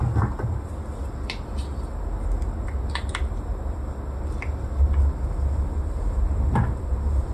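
Small plastic figure pieces clicking and tapping as they are handled and fitted together, a few scattered clicks, with a louder knock about seven seconds in as a piece is set down on a wooden tabletop. A faint steady low hum runs underneath.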